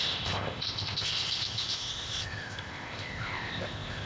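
A quick run of clicks running into a rasping hiss for about a second and a half, from a small black canister handled at the table, with birds giving short falling chirps in the background.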